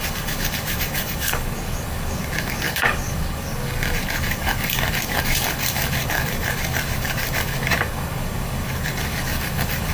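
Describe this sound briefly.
Fresh turmeric root being grated by hand with quick up-and-down strokes: a faint, fast, rhythmic scraping in several runs with short pauses between them.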